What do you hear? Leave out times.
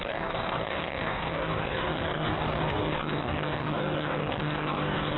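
Challenger II ultralight aircraft's engine and propeller running steadily in flight, heard loud from the open cockpit.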